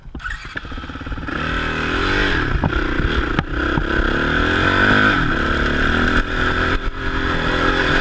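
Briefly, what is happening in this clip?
Yamaha WR450F dirt bike's single-cylinder four-stroke engine, heard from the handlebars, revving up and falling back again and again as it is ridden hard through the gears over a rough dirt track.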